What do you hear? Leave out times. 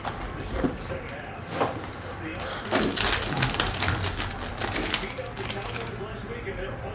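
Trading-card hobby boxes and packs being handled and opened: scattered taps, knocks and clicks of cardboard and plastic on a table.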